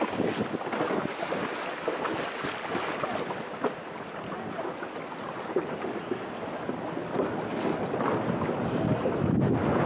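Wind buffeting the microphone and water splashing and rushing along the hull of a sailboat under way, growing louder with a few stronger splashes near the end.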